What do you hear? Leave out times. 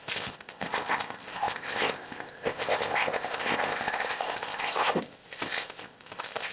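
Foil-wrapped trading-card packs and wrapping crinkling and rustling in irregular handfuls as a hobby box is opened and its packs are lifted out and stacked.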